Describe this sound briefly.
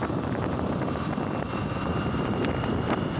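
Wind buffeting a phone microphone over the steady road and engine noise of a moving vehicle on a highway.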